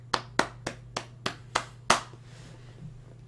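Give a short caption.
A person clapping their hands.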